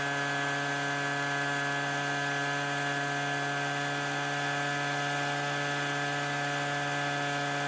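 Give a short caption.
Four shop vacs and a leaf blower running together on a homemade dust-collector drum: a steady, loud whine of several motors with rushing air, as debris is sucked through a 4-inch corrugated hose.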